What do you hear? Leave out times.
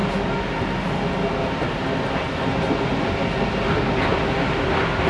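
Paris Métro Line 1 rubber-tyred train heard from inside the carriage while running between stations: a steady rumble with the whining hum of the traction motors.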